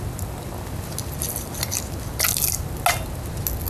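Seasoning shaken from a small plastic spice container onto a raw steak in a pan: faint grainy rattles and a short hiss of falling grains, with one sharp click about three seconds in.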